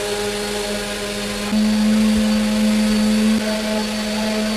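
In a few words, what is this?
electric motor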